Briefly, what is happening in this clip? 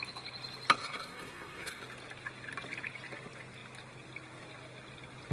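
Wooden spoon knocking and scraping against a speckled enamel pan while stirring cooked greens.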